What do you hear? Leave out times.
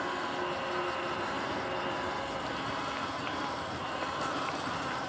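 Sur-Ron electric dirt bike ridden fast over grass: its motor whines faintly, its pitch shifting with speed, under a steady rushing noise.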